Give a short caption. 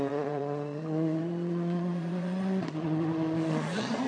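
Citroën C3 rally car's turbocharged four-cylinder engine under hard acceleration. The pitch climbs through each gear and drops sharply at quick upshifts, several times over.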